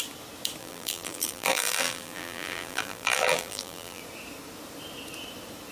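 Metal scissors clipping into a fabric seam allowance: a run of light, evenly spaced clicks, then two louder metallic clatters about one and three seconds in.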